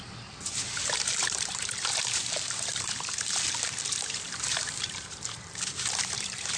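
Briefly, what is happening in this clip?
Hands sloshing and squeezing wet sand-cement slurry in a tub of water: a continuous run of squelches, splashes and dribbles.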